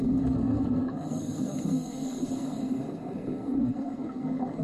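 Underwater sound of scuba divers breathing through their regulators: a steady gurgling wash of exhaled bubbles, with a breath hissing in between about one and three seconds in.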